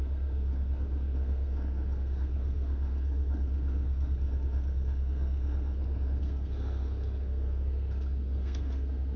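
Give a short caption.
Double-decker bus heard from inside its upper deck: a steady low engine and road rumble as the bus drives slowly along.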